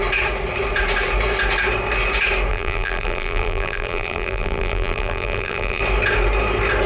guide wires of the small pedestrian suspension bridge near the park
Calgary, AB, Canada